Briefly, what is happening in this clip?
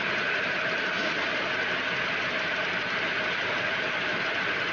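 Needle loom machines running at speed while weaving belt webbing: steady mechanical noise with constant high tones and no change in pace.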